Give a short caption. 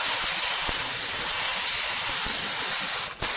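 Gravity-feed paint spray gun hissing steadily as it sprays the first coat of clear coat onto a car body panel.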